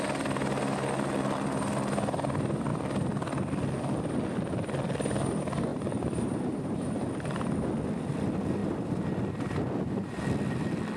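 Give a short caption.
Helicopter turbine engine and rotor running loud, heard from the helipad as it lifts off and hovers.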